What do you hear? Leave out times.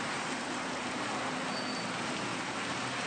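Egg, corn and shredded cheese sizzling on a hot flat-top griddle.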